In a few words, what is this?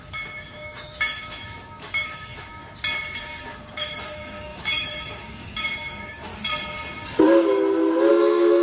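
steam locomotive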